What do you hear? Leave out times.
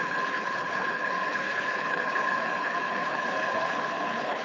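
Taipei Metro C381 train pulling out and gathering speed, heard from inside: the traction motors whine in a steady high tone, while lower tones slowly rise in pitch over the rumble of the wheels.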